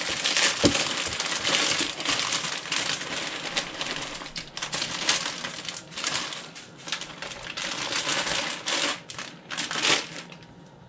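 Plastic bag of shredded coleslaw mix crinkling as it is shaken and emptied into a glass bowl, with one sharp knock about half a second in. The crinkling stops near the end.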